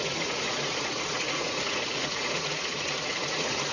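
Water running steadily into a cattle water trough.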